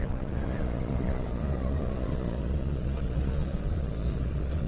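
Motorcycle riding through town traffic: the engine running steadily under a constant rush of wind and road noise.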